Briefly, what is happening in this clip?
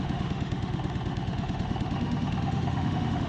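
Engine of a motorised wooden country boat running steadily under way, with a fast even beat.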